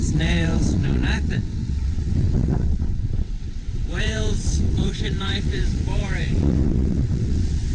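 Wind buffeting the action camera's microphone, a loud low rumble throughout. A man's voice makes a few short vocal sounds without clear words, once near the start and again from about three and a half to six seconds in.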